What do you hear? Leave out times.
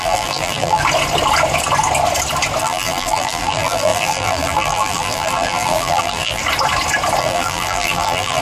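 Steady trickling and bubbling of water in a crayfish tub, a continuous wash with many small splashes.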